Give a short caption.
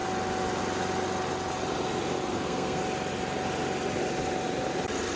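Cummins Onan generator's engine, converted from fuel injection to a carburettor, running steadily at governed speed on its first run after a fire-damage rebuild.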